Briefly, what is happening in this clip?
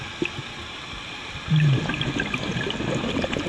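Scuba diver breathing through a regulator underwater.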